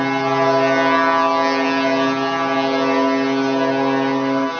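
A ship's horn sounding one long blast at a steady pitch, cutting off sharply near the end.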